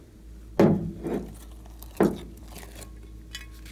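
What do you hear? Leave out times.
Thick glossy slime being squeezed, pressed and stretched by hand, giving irregular sticky pops and clicks.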